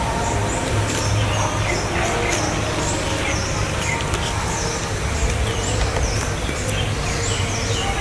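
Woodland ambience: many short, high chirping calls falling in pitch, from small birds, over a steady low rumble.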